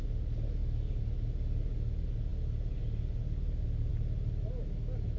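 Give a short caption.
Nissan Xterra 4x4 engine running steadily at low revs, an even low drone that holds without rising or falling.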